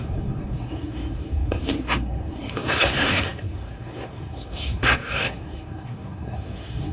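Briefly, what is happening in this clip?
Plastic casing of a Gradiente MPG-4 clock radio being handled: scattered clicks, knocks and short rubbing scrapes as a hand lifts and tilts the set and presses its top buttons.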